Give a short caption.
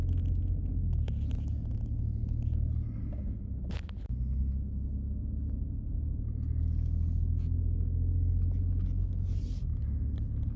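Steady low rumble of a car driving slowly, heard from inside the cabin, with a few faint scattered clicks.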